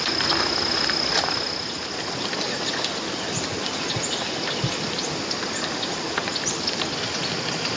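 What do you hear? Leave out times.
Insects trilling in one steady, high continuous buzz.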